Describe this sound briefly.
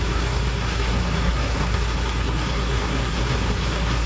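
Trailer-mounted pressure washer and wastewater vacuum recovery equipment running steadily.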